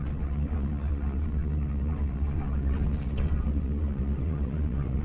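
Hino RG230K coach driving, its engine and running gear giving a steady low rumble.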